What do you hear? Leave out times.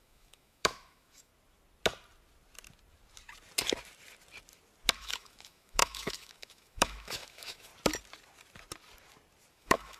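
Hatchet chopping into a split firewood log.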